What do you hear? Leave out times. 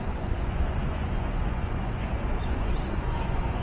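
A steady low rumble of outdoor background noise.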